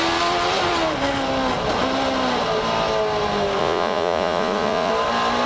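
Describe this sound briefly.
Single-seater racing car's engine heard onboard, revving up and dropping back again and again as the car accelerates and brakes through the chicanes. The loudness stays steady throughout.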